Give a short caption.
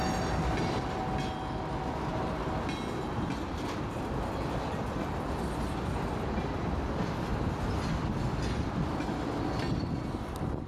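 A long Union Pacific freight train rolling slowly past at close range: a steady rumble of steel wheels on rail, with irregular clacks and a few brief, thin wheel squeals.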